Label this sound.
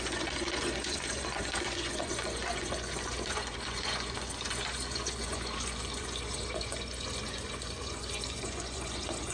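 water dispenser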